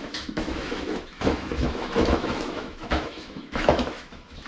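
Grey fabric Hiccapop nursery organizer bag being unfolded and pulled open by hand: a handful of irregular fabric rustles and swishes.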